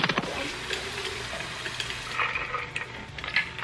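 Kitchen faucet running water into stainless-steel water bottles, a steady rush, with a few clinks of the bottles at the start.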